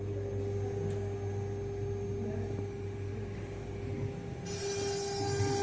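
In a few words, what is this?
CNC router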